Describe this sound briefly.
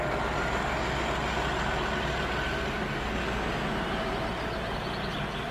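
Class 37 diesel locomotives' English Electric V12 engines rumbling steadily and fading away as the train recedes, with faint high tones over the rumble.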